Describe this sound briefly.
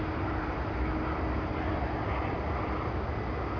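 Jet engines of a Boeing 737-700, CFM56-7B turbofans, heard from a distance as a steady rumble and hiss, with a faint steady hum running through it.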